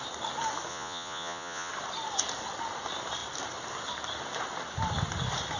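Light rain making a faint, steady hiss, with a few short high squeaks scattered through it. Near the end a low rumble of movement comes in.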